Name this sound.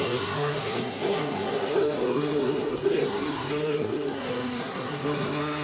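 truck engine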